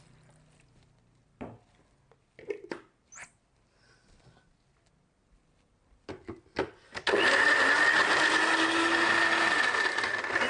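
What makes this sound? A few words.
blender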